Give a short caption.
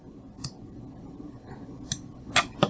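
Computer mouse and keyboard clicks.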